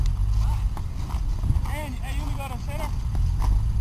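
Outdoor ballfield sound over a heavy low rumble on the microphone: voices calling out briefly around the middle, with scattered clicks and light footsteps.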